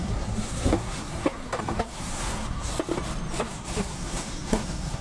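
Utensils clicking and knocking at a street toast stall: about a dozen irregular sharp taps, over a steady low hum of road traffic.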